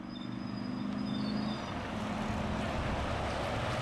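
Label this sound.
bus engine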